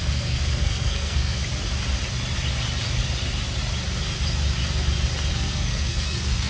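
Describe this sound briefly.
A motor running steadily: an even, low hum with a faint hiss above it.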